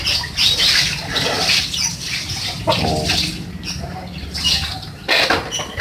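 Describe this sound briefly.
Baby lovebird chicks in a wood-shaving nest box.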